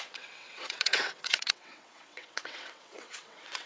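Sharp clicks and light knocks of hand work on the motorcycle's rear fender fittings: one loud click at the start, a quick cluster about a second in, then a few single ticks.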